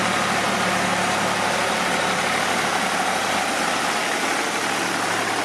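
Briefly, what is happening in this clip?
Farm tractor engine running steadily with a low hum while hauling a covered passenger wagon.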